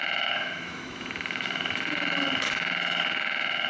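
Prepared guitar giving a rapidly pulsing, buzzing drone of several sustained high tones, fading about a second in and swelling back up.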